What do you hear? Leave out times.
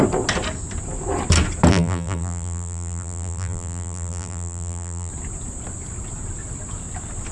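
A steady high-pitched insect chorus drones on. Scattered sharp knocks and clicks from fishing rods and tackle being handled on an aluminium dock cut in.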